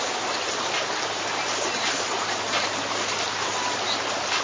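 Shallow creek water running and babbling over rocks, a steady rushing hiss.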